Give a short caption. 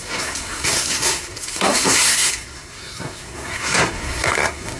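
Scattered handling clatter at a wooden cutting board.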